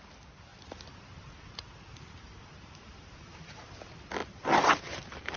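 A sealed pulled-pork pouch being torn open: a short ripping sound about four seconds in, then a smaller rip near the end. Before it there is only faint background with a few light clicks.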